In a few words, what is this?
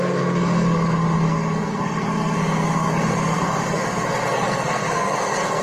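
freight train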